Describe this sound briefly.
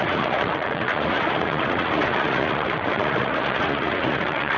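Hailstorm: hail and heavy rain pelting down on a concrete yard and roofs, making a loud, dense, unbroken noise.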